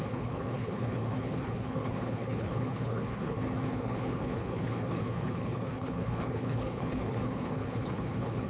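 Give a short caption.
Truck engine running steadily under load, heard from inside the cab while climbing a mountain grade with an empty container.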